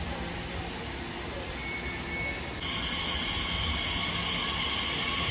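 Elizabeth line Class 345 electric train moving along the platform: a steady low rumble of wheels on rail. A faint, high, steady whine joins about two and a half seconds in.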